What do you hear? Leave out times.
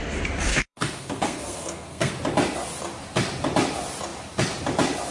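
Aluminium foil container production machinery running: the stamping press clanks at a steady repeating rhythm over a low hum.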